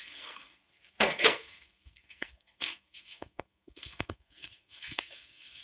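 Plastic wrapping and cardboard packaging rustling and crinkling as a two-burner gas stove is handled out of its box: irregular rustles broken by small sharp clicks and knocks.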